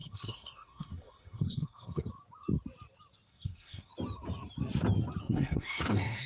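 Birds chirping in short repeated calls and quick falling whistles, over low thumps and rustling that grow louder and denser from about four seconds in.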